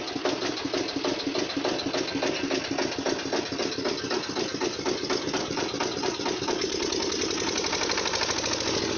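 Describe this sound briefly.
Single-cylinder diesel generator set started by hand crank: slow, separate firing beats quicken as the engine catches and runs up to speed.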